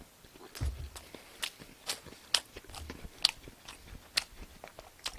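A man chewing a mouthful of food close to a microphone, with irregular mouth clicks and smacks a few times a second.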